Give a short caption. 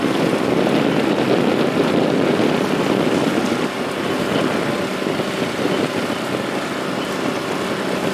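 Small outboard motor running steadily, pushing a small sailboat along.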